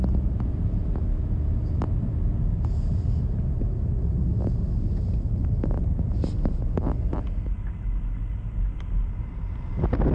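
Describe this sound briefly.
A car running on the road, heard from inside: a steady low engine and road rumble, with the engine's tone shifting up and down as it changes speed and scattered light knocks and rattles.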